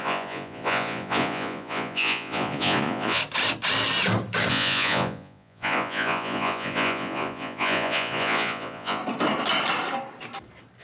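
Sheet-metal work: hand tin snips crunching through corrugated metal roofing with the sheet rattling, then a cordless drill driving screws through the metal panels. The sound drops out briefly about halfway through.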